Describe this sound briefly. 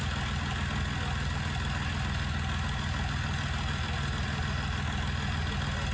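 Farm tractor engine idling steadily.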